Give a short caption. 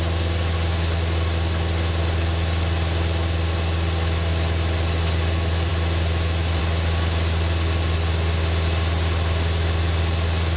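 Single-engine floatplane's engine and propeller droning steadily in cruise flight, heard from inside the cockpit: a loud, deep hum with a few steady higher tones over it and no change in pitch.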